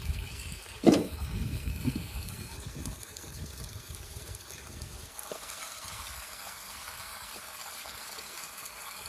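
Water gushing from a garden hose into a steel pot of water, splashing as tubers are scrubbed by hand, with one loud thud about a second in. After about three seconds the water settles into a steadier rush.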